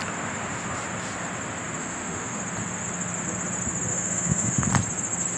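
Crickets trilling steadily: one continuous high-pitched trill over a soft background hiss, with a faint click about five seconds in.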